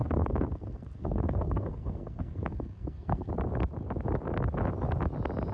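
Wind buffeting the microphone on a moving boat: a loud, gusty rumble with irregular pops.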